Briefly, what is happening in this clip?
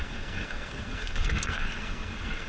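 Mountain bike descending a dirt trail: tyres running over dirt and the bike rattling, with sharp knocks over bumps.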